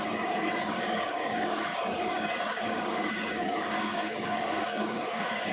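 Quorn tool and cutter grinder running, its cup wheel grinding an end mill's flute to deepen the gullet behind the cutting teeth. A steady motor hum with a hiss of grinding over it, unbroken throughout.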